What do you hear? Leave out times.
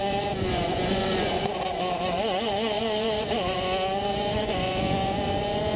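Racing kart's two-stroke engine, heard from the driver's seat under hard racing, its pitch climbing again and again along the straights and dropping back when the driver lifts for corners.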